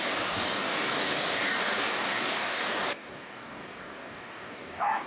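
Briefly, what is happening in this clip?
Steady hiss of small waves breaking on a sandy beach, mixed with breeze on the microphone.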